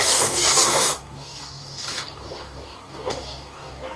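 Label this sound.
noodle slurping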